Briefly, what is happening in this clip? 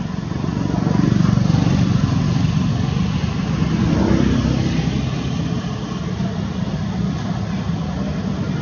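Road traffic passing: motor vehicles' engine rumble swelling and fading as they go by.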